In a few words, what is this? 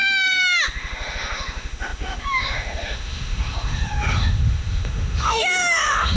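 child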